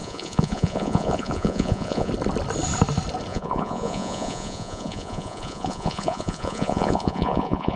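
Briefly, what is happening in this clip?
Scuba breathing heard underwater through a diving regulator.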